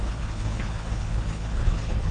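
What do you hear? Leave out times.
A large engine running steadily with a low rumble, typical of a truck or heavy machine.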